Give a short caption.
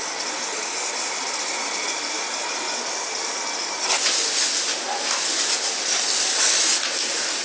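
Running water from a tap, gushing hard.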